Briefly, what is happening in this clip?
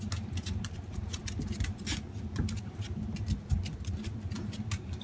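Claws of two Cairn terriers, a puppy and an adult, clicking and skittering irregularly on a hard wood-look floor as they play.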